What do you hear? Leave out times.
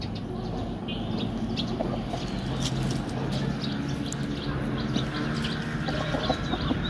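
Rooster and hens clucking.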